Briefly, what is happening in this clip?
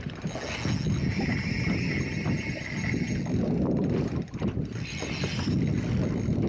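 Fishing reel being cranked, a steady whirring with fast small ticks, over wind noise on the microphone.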